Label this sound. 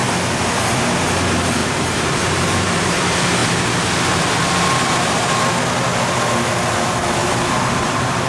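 passenger train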